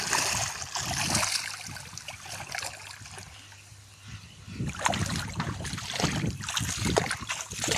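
Water sloshing and splashing as a person wades and works his hands in shallow water, in irregular uneven strokes that grow busier about halfway through.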